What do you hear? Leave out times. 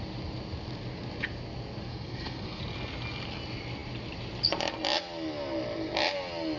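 Reed-ported two-stroke motorized-bicycle engine on an unmuffled expansion pipe.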